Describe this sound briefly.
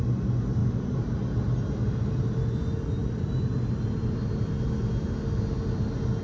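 Boeing 717-200's tail-mounted Rolls-Royce BR715 turbofans heard inside the cabin from a rear seat during approach: a steady low drone and rumble.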